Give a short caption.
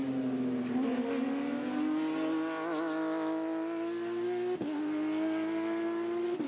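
Racing car engines at high revs in three cut-together clips, the pitch climbing and falling with gear changes.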